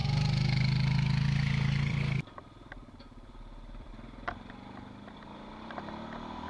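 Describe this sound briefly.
Honda TRX520 ATV's single-cylinder four-stroke engine running as the quad is ridden over rough ground, with scattered clatter.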